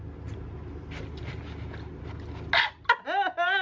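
Low steady room hum, then near the end a short breathy rustle followed by two brief wavering whimpers from a nervous woman, vocal sounds rather than words.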